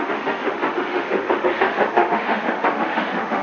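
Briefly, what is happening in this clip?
Steam locomotive working hard as it hauls a train, its exhaust beating in a fast, even rhythm.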